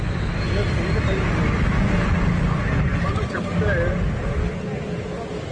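Steady low outdoor rumble under a man's voice speaking in broken fragments.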